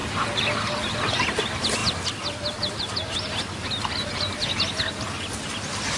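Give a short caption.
Many wild birds calling together: quick high chirps and trills over series of short, lower repeated notes.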